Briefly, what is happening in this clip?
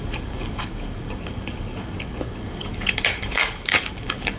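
King crab leg shells cracked and snapped apart by hand.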